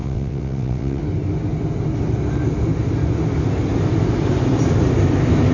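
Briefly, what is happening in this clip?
Diesel-hauled passenger train pulling into a station.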